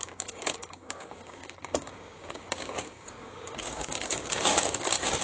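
Crinkly plastic parts bag rustling and crackling with scattered light clicks as plastic model sprues are handled, getting busier and louder about three and a half seconds in.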